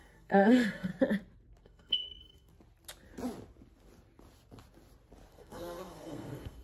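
Indistinct vocal sounds, loudest near the start, with a single short high beep a little after two seconds in.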